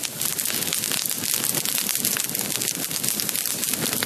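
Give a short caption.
Fire crackling: dense, irregular small crackles over a steady hiss.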